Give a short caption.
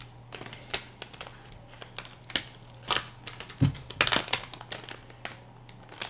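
Irregular crinkling and rustling of a plastic comic book bag being handled, with scattered sharp crackles.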